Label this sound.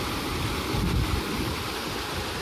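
water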